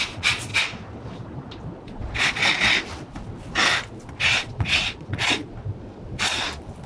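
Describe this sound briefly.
A fine rasp zester scraping orange peel in short separate strokes, over a stainless steel KitchenAid mixer bowl.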